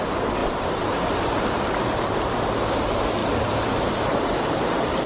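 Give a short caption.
River rapids rushing over a rocky bed: a steady, loud wash of flowing water.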